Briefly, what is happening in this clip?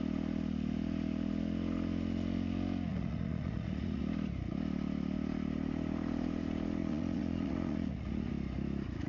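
Suzuki dirt bike engine running while riding along a dirt trail. Its note dips and picks up again several times as the throttle is eased and reopened.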